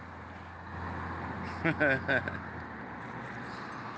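Road traffic on a busy street, a steady low hum and rush that fades after about three seconds, with a short bit of voice about two seconds in.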